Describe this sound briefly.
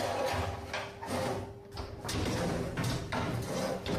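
Sheet-metal drum and end panel of an Electrolux tumble dryer being handled and shifted by hand: irregular knocks, clunks and scraping of metal.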